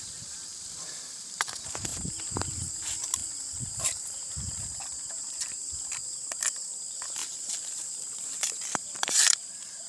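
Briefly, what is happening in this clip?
A metal spoon scrapes and clinks against a clay cooking pot as the fried goat blood is scraped out onto a metal plate, with a few duller knocks later on. Behind it a steady high buzz of insects goes on.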